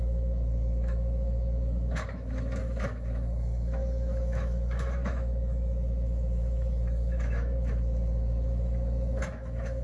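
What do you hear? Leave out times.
Hitachi Zaxis 110 excavator's diesel engine running steadily with a steady whine over it, heard from the operator's seat.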